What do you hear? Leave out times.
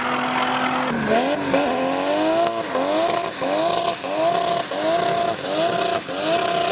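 A car engine accelerating hard through the gears, its pitch climbing and dropping back at each of several upshifts.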